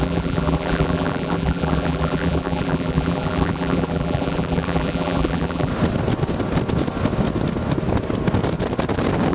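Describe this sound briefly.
Mercury outboard motor driving a boat at speed: a steady engine tone with slight shifts in pitch over rushing water and wind.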